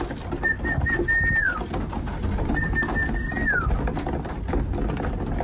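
Racing pigeons pecking barley from a wooden trough feeder, soft scattered taps, while a thin high call sounds twice, each time a few short notes and a longer note that falls away at the end.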